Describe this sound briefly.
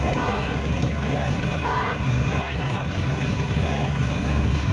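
A vehicle engine running steadily under the voices of people shouting and talking.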